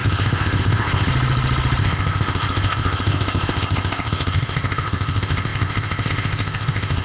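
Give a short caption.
Small LCT 179cc 4.8 hp snowblower engine on a minibike being pull-started.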